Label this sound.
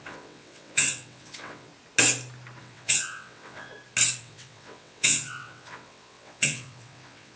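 cutlery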